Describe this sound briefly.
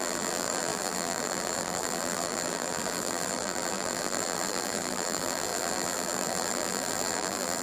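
Homemade LPG and compressed-air pulse detonation combustor with a water jacket and steam jets, running steadily: a loud, continuous rushing drone with a thin, steady high whistle above it.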